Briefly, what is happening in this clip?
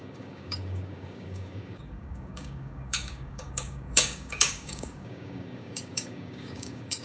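Sharp metallic clicks and light clinks of a small bolt and nut being handled and fitted into the plastic hinge bracket of an IKEA MULIG steel drying rack frame.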